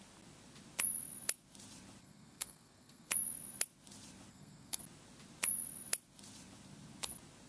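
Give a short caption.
A repeating pattern of sharp metallic clicks, each group starting with a click and a brief high ring.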